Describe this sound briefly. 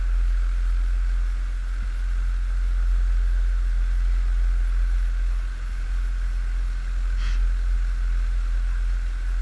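Outboard motor of an inflatable coach boat running steadily under way, with a deep wind rumble on the microphone.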